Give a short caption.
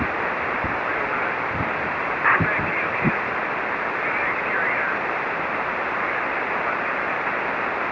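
Steady hiss of a shortwave receiver on 40-metre single-sideband, with a weak station's voice now and then barely rising just above the noise level.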